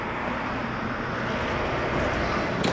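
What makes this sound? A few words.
vehicle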